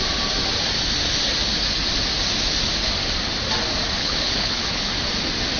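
Steady outdoor city background noise: an even wash of sound with no distinct events standing out.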